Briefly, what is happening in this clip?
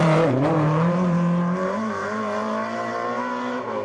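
Rally cars passing one at a time, about four in turn. Each is heard with its engine revs rising and falling through gear changes as it brakes and accelerates hard away. Among them are a BMW E30 and an air-cooled classic Porsche 911.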